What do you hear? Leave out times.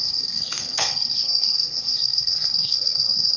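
Insects keeping up a steady high-pitched drone.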